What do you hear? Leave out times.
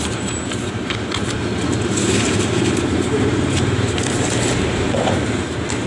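Hands handling photocards and a clear plastic card holder: scattered light clicks and taps with soft rustling, over a steady low background rumble.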